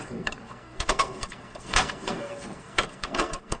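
Plastic clicks and knocks from the multi-purpose tray of an HP LaserJet 4M laser printer as it is lifted and folded shut by hand. A retaining peg on the tray has broken off, so it won't simply swing closed and has to be lifted to shut. The clicks come irregularly, about a dozen, with a cluster near the end.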